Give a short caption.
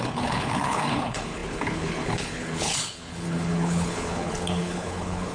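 Metal clicks, taps and scraping from hands working the top of a vintage Leinbrock's Ideal manual coffee grinder: the step-adjuster collar, cap nut and crank being handled. There are several sharp clicks, with a stretch of rubbing or scraping in between.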